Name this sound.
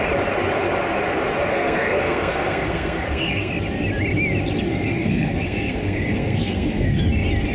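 bird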